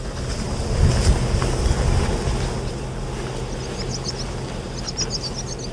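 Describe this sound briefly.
Outdoor wind rumbling on the microphone.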